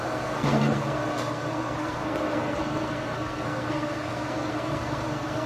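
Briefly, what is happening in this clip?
Pots and utensils handled at a kitchen stove while checking pasta.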